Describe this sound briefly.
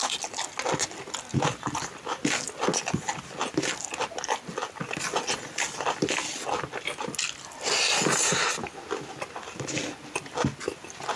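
Close-miked chewing and biting of pork curry and rice: a steady run of short, sharp wet clicks and crunches.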